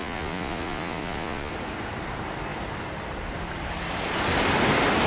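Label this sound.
ocean waves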